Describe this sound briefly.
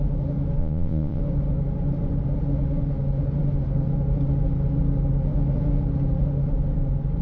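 Car driving along a highway, heard from inside the cabin: a steady low drone of engine and tyre noise with a constant hum.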